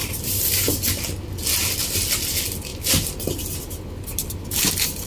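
Soft rustling and handling noises, with a few light clicks, from hands working with modelling-paste materials at a work table.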